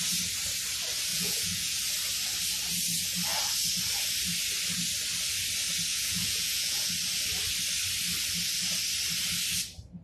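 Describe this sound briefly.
Compressed-air paint spray gun hissing in bursts as the trigger is pulled for each pass of clear coat over car body panels. There are a few short passes.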